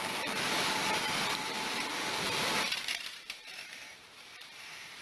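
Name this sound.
rushing air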